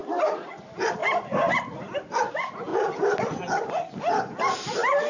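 Many dogs barking and yipping at once, short overlapping calls with no let-up.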